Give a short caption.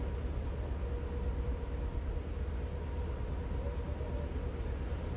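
Steady low rumble of the RoRo ferry MV Confederation's engines and machinery under way.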